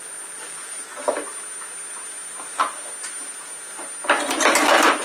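Kitchen utensils knocking and clinking in an open drawer as a small child rummages through them: a few light clicks, then a short burst of clattering near the end.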